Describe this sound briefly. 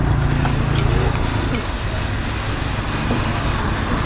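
Street traffic: a vehicle engine running past over a steady low hum, with a few light clinks of glass.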